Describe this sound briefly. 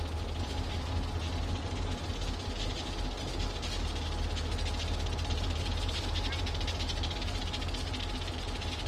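EMD GP38-2 and GE Dash 8 diesel locomotives idling together: a steady low engine rumble with an even hiss above it.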